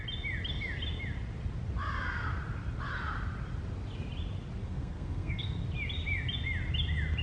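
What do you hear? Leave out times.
Woodland songbirds singing: several songs made of quick series of short falling notes, with a few lower calls in between, over a steady low rumble of ambient noise.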